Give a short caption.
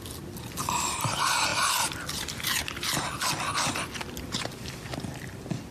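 Welsh terrier crunching and chewing a piece of cucumber.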